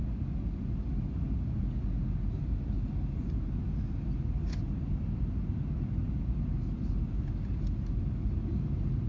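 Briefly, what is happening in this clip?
Steady low rumble of Boeing 737-900 airliner cabin noise, the engines and airflow heard from a seat inside the cabin.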